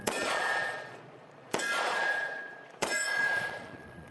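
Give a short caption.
Five shots from a Taurus 85 Ultra Lite five-shot .38 Special revolver firing +P rounds, each shot followed at once by the ringing clang of the steel target it hits.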